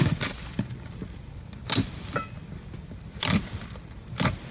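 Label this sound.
slime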